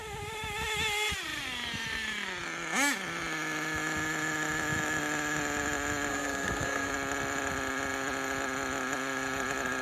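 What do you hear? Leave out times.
Small nitro two-stroke engine of an HPI Racing RC ATV (Savage 25 based) revving in repeated blips and rising and falling runs.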